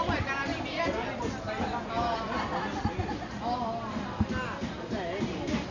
Vender greeting and butcher beating the pork. 攤販招呼與屠夫敲擊肉片